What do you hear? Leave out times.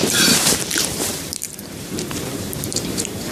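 Close, irregular crunching and crackling with many small sharp clicks.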